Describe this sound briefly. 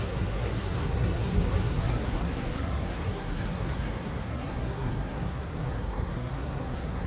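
Creek water pouring over small waterfalls and cascades, a steady loud rush of falling water.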